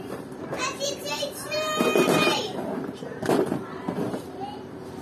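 Children's voices in the background, with a sharp knock about three seconds in from a microphone and its cable connector being handled.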